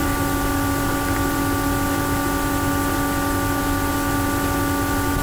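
Steady hum with several constant high tones over a faint hiss: the recording's background noise, with no distinct event.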